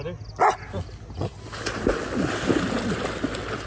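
A Belgian Malinois barks once, loud and short, near the start. From about two seconds in, water splashes and sloshes as a man wades into a shallow pond.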